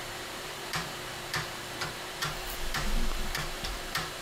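5¼-inch floppy drive clicking about every half-second as its head steps while reading an MS-DOS boot disk, with a faint low rumble around the middle.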